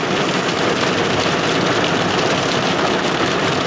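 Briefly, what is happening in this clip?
Steady rain falling, heard from inside a car, with faint ticks of drops and a few faint short high chirps.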